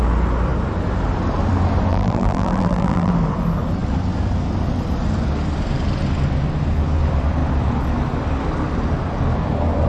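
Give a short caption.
Road traffic: cars driving past along a city street, a steady rumble of engines and tyres.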